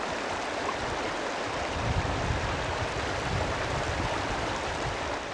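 Shallow moorland stream, the upper River Calder, running over stones: a steady wash of flowing water.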